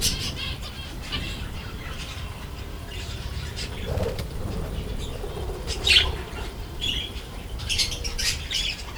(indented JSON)
{
  "title": "Gruta, Lithuania",
  "date": "2015-09-11 19:30:00",
  "description": "little zoo's inhabitants, parrots",
  "latitude": "54.02",
  "longitude": "24.08",
  "altitude": "106",
  "timezone": "Europe/Vilnius"
}